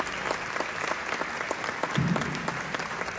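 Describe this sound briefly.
Audience applauding.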